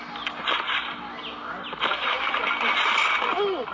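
Soundtrack of a trampoline-fails video clip playing: people's voices and commotion, louder from about two seconds in, with a voice crying out on a falling pitch near the end.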